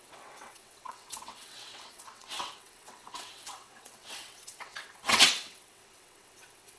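Dogs at play, giving a run of short whines and yips, then one much louder vocal outburst about five and a half seconds in.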